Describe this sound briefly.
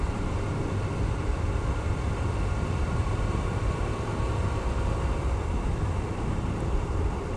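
Yamaha YZF-R6S inline-four engine running steadily at speed while pulling uphill, with wind rushing over the microphone.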